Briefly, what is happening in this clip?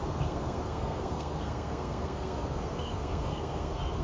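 Small birds chirping faintly, a few short calls in little runs, over a steady low rumble with a faint steady hum.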